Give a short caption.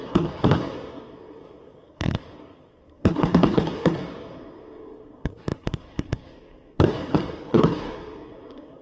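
A 72-shot, 25 mm compound firework cake (Evolution Firework's NOVA) firing.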